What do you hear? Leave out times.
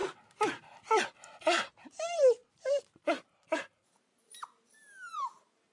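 Puppies whining and yelping.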